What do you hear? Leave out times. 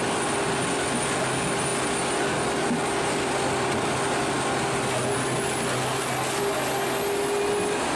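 Diesel-driven stump shredder running steadily under load as it works a hopper full of tree stumps, a continuous heavy mechanical noise with a low hum.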